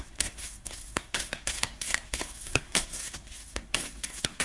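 Tarot cards being shuffled by hand: a quick, irregular run of soft card flicks and snaps.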